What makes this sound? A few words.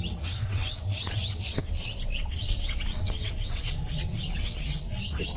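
songbird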